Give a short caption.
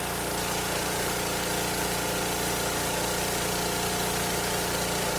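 Petrol-engine pressure washer running steadily, its small engine's even hum under the hiss of the high-pressure water jet spraying from the wand.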